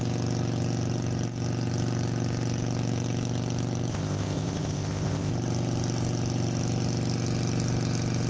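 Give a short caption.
Big custom cruiser motorcycles' V-twin engines running as they are ridden, one bike after another.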